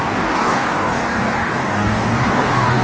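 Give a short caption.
Busy city street traffic: cars driving past with a steady rush of engine and tyre noise.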